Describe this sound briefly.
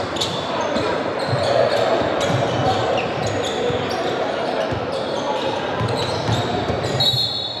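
Basketball game in a large gym: a ball bouncing on the hardwood court, a few short high sneaker squeaks, and players and spectators calling out indistinctly, all echoing in the hall.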